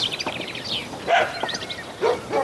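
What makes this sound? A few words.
dog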